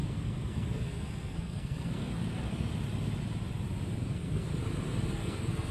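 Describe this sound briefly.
Dense road traffic heard from a motorcycle in slow, heavy traffic: a steady low rumble of truck and motorcycle engines and tyres.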